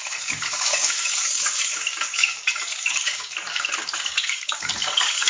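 Battered chicken pieces deep-frying in hot oil in a stainless steel pot: a steady crackling sizzle.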